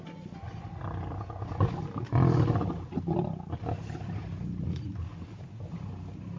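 Lions growling and snarling while feeding together on a buffalo kill, in uneven bouts with the loudest about two seconds in.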